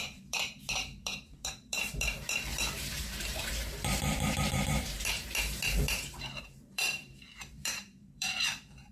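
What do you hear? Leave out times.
Metal whisk clinking and scraping against a ceramic plate and a glass bowl as sticky fresh cheese is knocked off into crêpe batter: a steady series of short clicks.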